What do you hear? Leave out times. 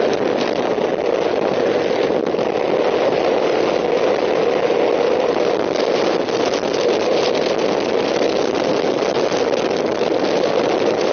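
Speed trike rolling fast down an asphalt road.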